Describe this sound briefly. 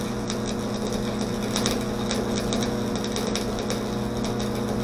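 Stick (shielded metal arc) welding on steel plate: the arc crackles and sizzles over a steady mains hum.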